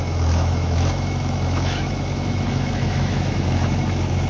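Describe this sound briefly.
JCB 3DX backhoe loader's diesel engine running steadily while the backhoe arm and bucket work soil.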